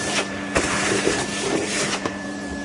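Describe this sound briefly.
Numatic Hetty cylinder vacuum cleaner running, with a steady high motor whine.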